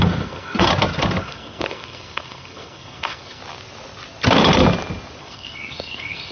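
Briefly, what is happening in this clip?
Split firewood pieces tossed one at a time into a wheelbarrow tub.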